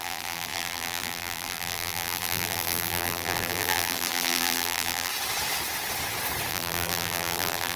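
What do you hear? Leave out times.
Tropical-storm wind and heavy rain, a steady rushing hiss.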